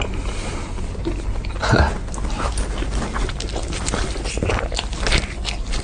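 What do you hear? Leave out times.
Biting and chewing cheese pizza and its bread crust: a run of small crunches and mouth clicks.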